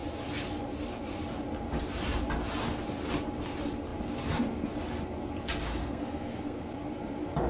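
A cloth rug being dragged across a tiled floor and pulled under a door by an animal's paw: soft rubbing and scraping in short pulls, with a light knock about four and a half seconds in and a sharp, louder knock near the end, over a steady background hum.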